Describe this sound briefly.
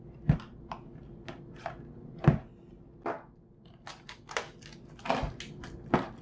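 Hard clear-plastic organizer case handled and unwrapped by hand: a run of sharp plastic clicks and knocks, some against a wooden tabletop.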